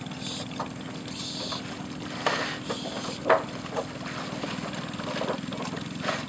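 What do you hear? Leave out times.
Swamp water buffalo clambering down a wooden log ramp into the water: irregular sharp knocks of hooves on the timbers.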